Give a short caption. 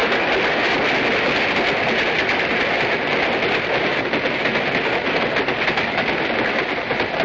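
A train passing at speed.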